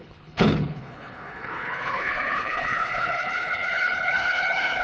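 A loud bang about half a second in, then a siren winding up: a wail that rises slowly over a few seconds, levels off and begins to fall near the end.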